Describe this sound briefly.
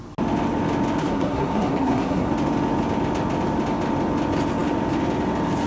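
A few light clicks and taps.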